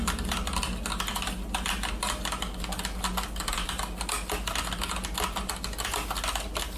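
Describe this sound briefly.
Steady, fast typing on a Modecom Volcano Lanparty 2 RGB tenkeyless mechanical keyboard with Gateron Brown tactile switches and ABS keycaps.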